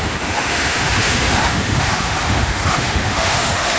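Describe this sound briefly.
Sea water rushing and splashing along the hull of a sailing yacht under way, with wind buffeting the microphone.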